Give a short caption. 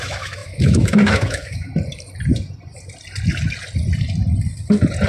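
Sea water sloshing and splashing in irregular surges.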